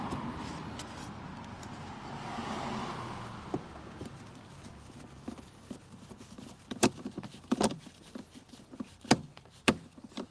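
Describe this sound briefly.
A socket wrench on an extension tightening the screws of the plastic cabin-filter housing trim: scattered sharp clicks and knocks of tool and metal against plastic.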